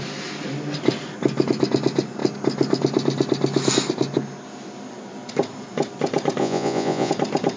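Pneumatics of a restored Seeburg Model K 58-note player-piano stack firing under vacuum as they are tested by hand. They make two runs of rapid, evenly spaced mechanical strokes at about seven a second, showing the pneumatics collapse and reopen quickly.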